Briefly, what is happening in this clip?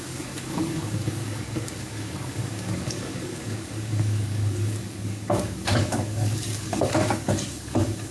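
Wooden spatula stirring and scraping food sizzling in a stainless steel pan.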